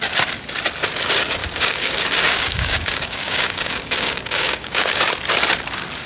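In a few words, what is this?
plastic bag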